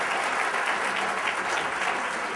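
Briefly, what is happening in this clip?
An audience applauding steadily with many overlapping hand claps.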